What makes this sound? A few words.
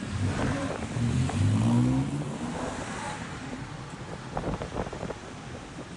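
vehicle engine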